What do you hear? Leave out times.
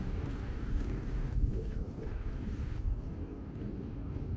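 Outdoor city street ambience.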